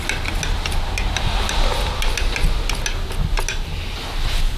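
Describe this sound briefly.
Wooden stick stirring liquid in a thin plastic cup, ticking and tapping against the cup's walls in quick, irregular clicks, over a low steady hum.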